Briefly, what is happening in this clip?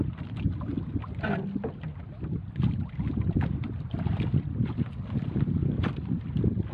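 Wind buffeting the microphone as an uneven low rumble, with water lapping at the hull of an outrigger fishing boat. Scattered short knocks and rustles come from a fishing net being hauled in hand over hand across the gunwale.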